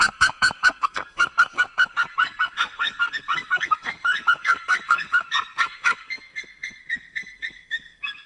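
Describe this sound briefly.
White-tailed eagles calling at the nest.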